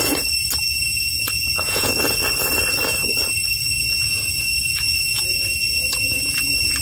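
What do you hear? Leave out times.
Close-up eating sounds.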